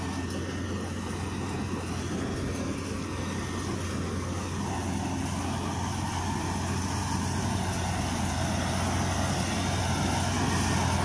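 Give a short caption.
Kubota rice combine harvester's diesel engine running steadily under load as it cuts rice.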